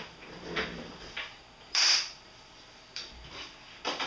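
Handling noises from a bubble-wrapped package moved on a desk: a few short rustles and knocks, with one sharp, louder one about one and a half seconds in.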